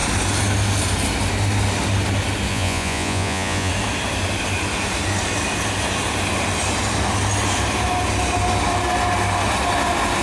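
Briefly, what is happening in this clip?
Double-stack intermodal freight train rolling past: a steady rumble of steel wheels on the rails.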